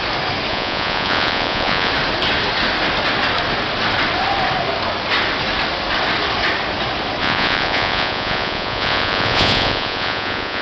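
Loud, steady din of dodgem cars running on the rink floor: a rain-like hiss with crackling throughout and a louder crackling burst about nine seconds in.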